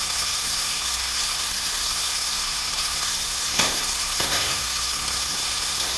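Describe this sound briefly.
Steady room tone: an even hiss with a faint low hum.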